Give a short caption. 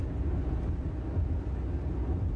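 Car driving at a steady speed, heard from inside the cabin: a steady low rumble of engine and road noise.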